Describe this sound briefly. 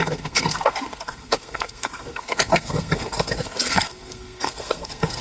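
Light handling noise of a circuit board being held and turned over on a workbench: scattered taps, clicks and rustles.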